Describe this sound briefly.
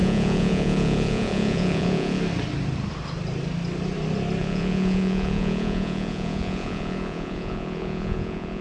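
Small motor scooter engine pulling away and running down the street.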